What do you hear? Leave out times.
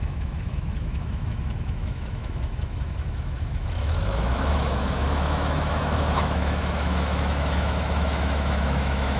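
Diesel engines of dump trucks and a Caterpillar excavator running steadily.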